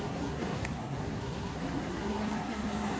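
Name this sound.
excavator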